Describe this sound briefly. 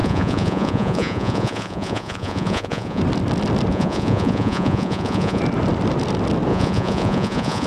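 Steady rushing noise of wind buffeting the microphone of a bicycle-mounted camera while riding, mixed with tyre hiss on wet pavement. It dips briefly a few times.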